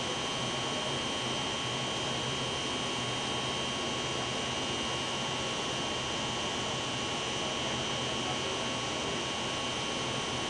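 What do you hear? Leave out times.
Steady machinery noise with a constant high-pitched whine over it.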